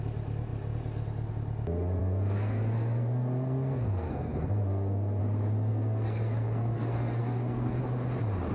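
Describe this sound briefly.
Kawasaki Ninja 1000 inline-four engine running steadily at low revs.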